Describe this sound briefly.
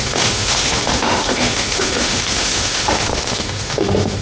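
Wooden spatula stirring and scraping egg and vegetables around a kadai over a gas flame, with the food sizzling steadily.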